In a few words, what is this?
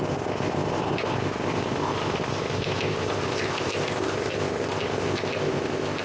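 vehicle engine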